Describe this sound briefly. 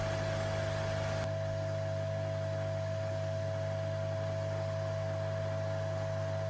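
Hot air rework station running, its blower sending a steady stream of hot air onto a circuit board, heard as an even low hum with a fainter higher tone.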